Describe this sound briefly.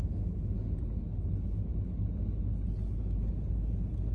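Steady low road and engine rumble of a vehicle driving on an open road, heard from inside the cabin.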